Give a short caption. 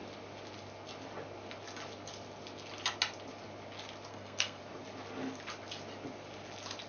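Hands kneading crumbly pie dough of flour, egg, butter and water in a ceramic bowl: soft rustling and squishing with scattered sharp clicks against the bowl.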